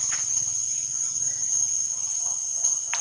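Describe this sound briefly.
Steady, high-pitched drone of insects.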